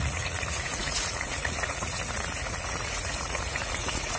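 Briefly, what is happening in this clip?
Curry of water lily stems and small fish boiling in a wok, a steady bubbling hiss.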